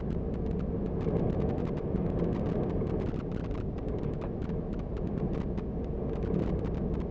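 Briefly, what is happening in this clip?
A bus driving at steady speed, heard from inside the cabin: a constant engine and road rumble with a low hum, and frequent small rattles and clicks.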